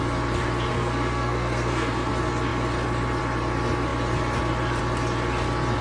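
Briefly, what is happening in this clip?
A steady low machine hum with several fixed tones. Over it come faint, scattered clicks and scrapes from a kitchen knife cutting along the back of a Korean rockfish, beside its dorsal fin spines.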